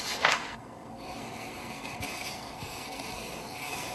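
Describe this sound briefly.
Paper sheets rustling a few times.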